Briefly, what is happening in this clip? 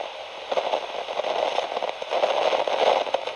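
Crackling, radio-like static, swelling and fading irregularly.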